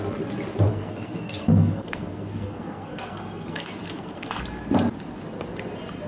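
Water sloshing and dripping with scattered clinks and knocks of pots, dishes or utensils, as in washing up or rinsing food. The loudest knock comes a little under two seconds in.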